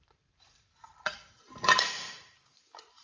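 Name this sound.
tray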